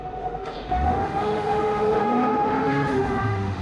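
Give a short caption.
Tofaş sedan's engine revving through an aftermarket sport exhaust as the car drives off.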